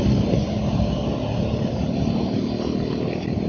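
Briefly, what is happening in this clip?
A motor vehicle engine running nearby.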